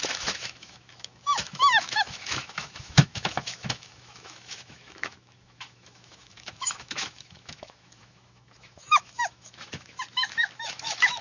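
German Shepherd puppies whining and yipping in short, high, falling squeals: one burst about one and a half seconds in, then more near the end, with scattered knocks and scuffles between.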